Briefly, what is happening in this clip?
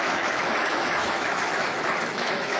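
Audience applauding.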